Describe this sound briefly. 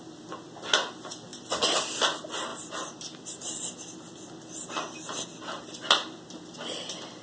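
Small dog licking and smacking at sticky peanut butter on a plastic plate.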